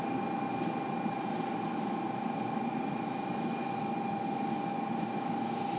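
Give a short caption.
N700A Shinkansen train standing at the platform.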